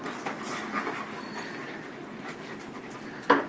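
A dog panting steadily, with a single sharp knock about three seconds in.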